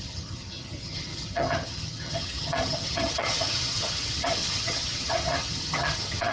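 Paintbrush dipped into a small metal paint can and tapped and scraped against its rim: a scatter of light clicks and knocks over a faint steady hiss.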